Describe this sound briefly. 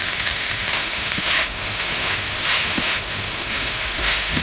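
Wooden spatula stirring and scraping crumbly minced pork around a stainless steel wok, with frying sizzle and scattered scrapes and taps.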